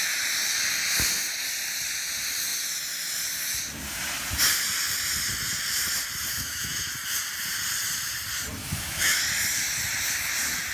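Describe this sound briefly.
N.C.R.R. No. 17, a 4-4-0 steam locomotive, venting steam in a loud, steady hiss.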